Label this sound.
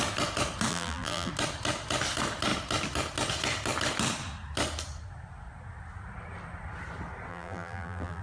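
paintball marker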